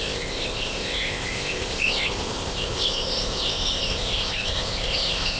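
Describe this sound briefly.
Wild birds calling.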